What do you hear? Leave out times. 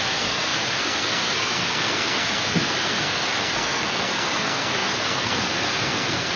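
Torrential thunderstorm rain pouring down, a steady, dense hiss.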